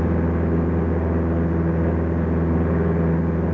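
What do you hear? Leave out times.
Piper PA-38 Tomahawk's four-cylinder engine and propeller running at climb power in a steady, loud drone as the aircraft climbs out after take-off.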